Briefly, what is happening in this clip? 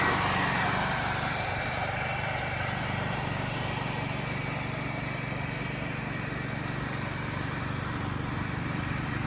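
1969 Ford 140 garden tractor's engine and mower deck running steadily while mulching dry leaves.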